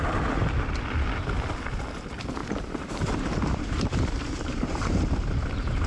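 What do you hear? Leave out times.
Wind buffeting the microphone of a camera on a moving electric mountain bike, mixed with tyre rumble and rattles over a rough trail.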